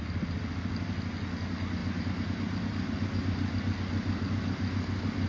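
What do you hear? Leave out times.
Scattered clicks and knocks.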